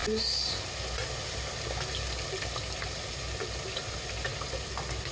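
Butter sauce in a stovetop pot sizzling faintly, with scattered small pops and ticks, stirred with a wooden spoon.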